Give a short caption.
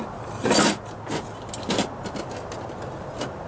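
A sheet-metal patch and a metal speed square being handled and set against a rusted steel truck floor pan: scattered light metallic clinks and scrapes.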